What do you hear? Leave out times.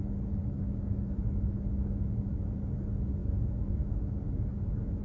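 Container ship under way: a steady low rumble of its engines and machinery, with a constant droning hum.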